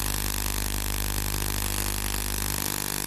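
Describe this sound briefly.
Severn-class lifeboat's twin diesel engines droning steadily under way, heard from on board over an even hiss.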